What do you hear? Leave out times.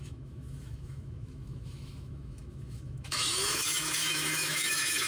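A low steady hum.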